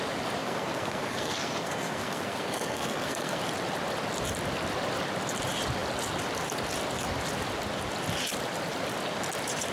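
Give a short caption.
Steady rushing of flowing creek water.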